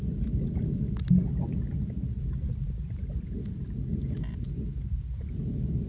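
Low, muffled rumble of moving water picked up by a camera held underwater, with one sharp knock about a second in.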